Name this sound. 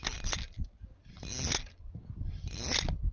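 fishing reel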